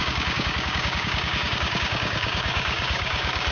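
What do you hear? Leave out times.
Yanmar two-wheel hand tractor's single-cylinder diesel engine running steadily under load as it drags a harrow through a flooded rice paddy, with a rapid, even chug.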